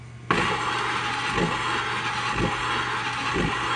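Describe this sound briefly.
Round part, held in a UR10e robot arm's three-jaw gripper, rubbed in circles against a stick-on sanding disc to knock the burrs off its bottom face.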